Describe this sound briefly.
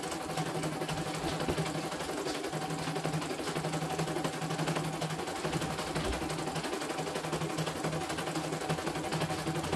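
CNY E900 computerized embroidery machine stitching a design: a rapid, steady rattle of needle strokes over a steady motor hum.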